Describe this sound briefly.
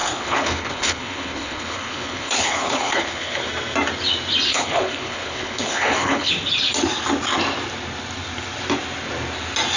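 Metal spatula stirring and scraping fenugreek leaves and potatoes around a metal kadai.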